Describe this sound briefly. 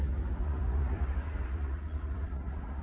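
Street traffic passing close by.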